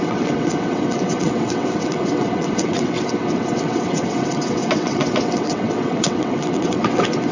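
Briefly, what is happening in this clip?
Soft squishing and rustling of latex-gloved hands rolling raw ground-meat meatballs, with a few faint light ticks, over a steady background hiss.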